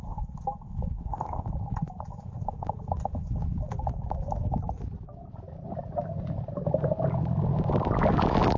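Muffled underwater sound picked up by a submerged action camera: a steady low rumble of moving water with scattered short clicks. The sound grows louder toward the end, with a rushing swell about eight seconds in, as the net is drawn up toward the surface.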